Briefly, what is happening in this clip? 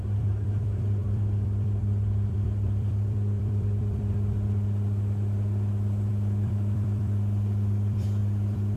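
Cabin noise of a Bombardier Dash 8 Q400 at take-off power, climbing out just after rotation: its PW150A turboprops and six-blade propellers make a loud, steady drone with a strong deep hum.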